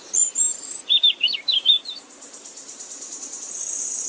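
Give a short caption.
Birdsong.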